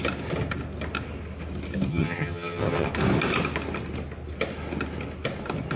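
Handling noise from insulated electrical wire being pulled through metal conduit: irregular scrapes and rustles with light clicks, loudest about two and a half to three and a half seconds in.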